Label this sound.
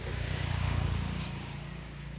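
engine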